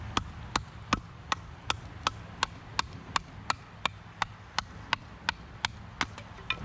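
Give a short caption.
Knife being batoned down through a wooden stick to split kindling, struck with a chunk of split wood.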